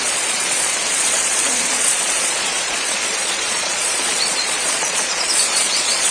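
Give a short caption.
Fish pieces deep-frying in hot oil in a steel wok, a steady sizzle with a few sharp clicks of a slotted metal spoon against the wok.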